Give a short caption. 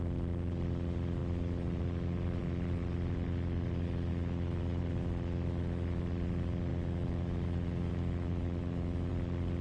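Single-engine Cessna's piston engine and propeller running in flight: a loud, steady drone that holds one pitch throughout, with rushing air noise over it.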